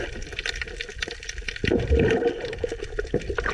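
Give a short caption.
Muffled underwater sound of water churning and air bubbling around a freediver, with scattered sharp clicks and knocks.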